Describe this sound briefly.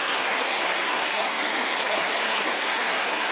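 Steady, unbroken rush of a tall mountain waterfall spilling down a rock face in long cascades.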